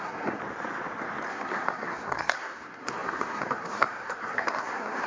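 Ice hockey skating heard from a body-worn camera: a steady rushing of skates on ice, broken by about five sharp clacks of sticks and puck.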